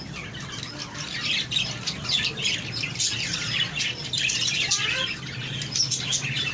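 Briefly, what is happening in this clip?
A flock of budgerigars chattering with fast, high warbling chirps, and some wing flapping.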